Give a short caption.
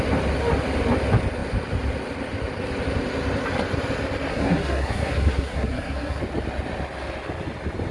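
Komatsu PC110 excavator's diesel engine running, with a steady dense mechanical clatter over the low engine note.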